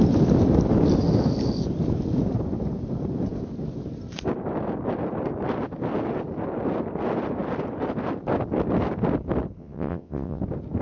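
Wind rumbling on the microphone at first, then irregular crinkling rustles of nylon tent fabric being handled.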